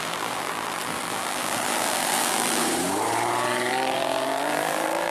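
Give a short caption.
Cars driving past on a road, engines accelerating with the pitch rising in steps through the gears.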